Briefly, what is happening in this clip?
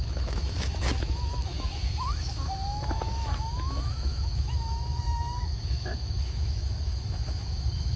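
Forest ambience: a steady high-pitched insect drone.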